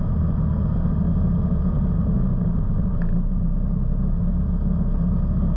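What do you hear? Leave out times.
Off-road vehicle's engine running steadily with a low rumble as it drives along a sandy dirt trail, with a few brief sharp knocks and clicks from the ride over bumps.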